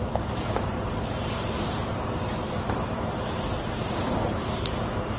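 Hot oil sizzling softly and steadily in a cast-iron kadai as garlic cloves and whole spices fry, with a few faint pops.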